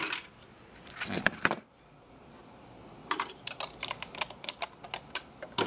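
Handling noises: a few sharp knocks in the first two seconds, then a run of light, irregular clicks.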